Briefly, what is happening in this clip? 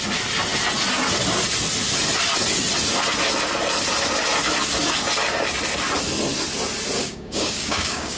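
Compressed air hissing from an air hose's blow gun in long continuous blasts as dust is blown off the back of a tractor.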